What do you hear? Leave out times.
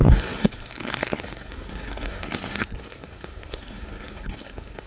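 Film countdown leader sound.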